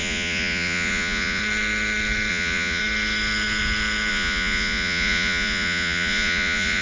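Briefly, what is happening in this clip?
Nitro RC helicopter's glow engine and rotor blades running steadily.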